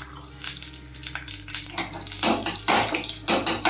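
Hot oil sizzling and crackling in a small pan as a tadka of mustard seeds, cumin, curry leaves and chana dal fries, the crackle growing denser and louder about halfway through.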